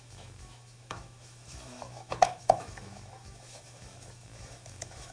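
Plastic air filter cover being handled and pressed onto a cultivator engine's filter housing, giving a few light plastic clicks, the two loudest close together about two and a half seconds in.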